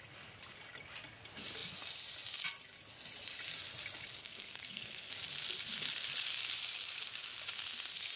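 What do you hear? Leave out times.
Marinated chicken breasts sizzling on a ridged cast-iron grill pan.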